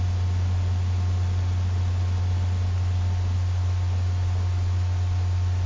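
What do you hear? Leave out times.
Loud, steady low hum with an even hiss over it and a faint higher steady tone: background noise of the recording, with no other sound.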